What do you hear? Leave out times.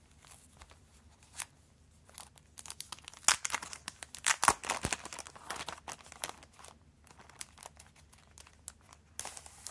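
Clear plastic wrapper on a cardboard-sleeve CD crinkling as it is pulled open and off, in irregular rustling bursts.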